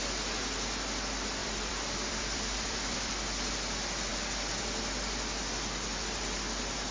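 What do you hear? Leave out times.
Fully automatic stone atta chakki flour mill plant running: its electric motors, blower and stone mills make one steady, loud mechanical drone with a deep hum underneath.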